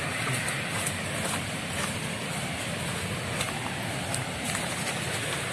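Steady rushing outdoor noise with a few faint, irregular rustles and snaps from moving through bamboo undergrowth.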